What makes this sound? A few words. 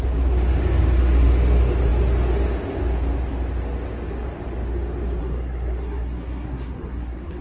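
rumble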